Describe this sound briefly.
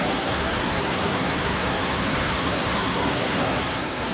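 River water rushing and churning over rock ledges and through a rock channel.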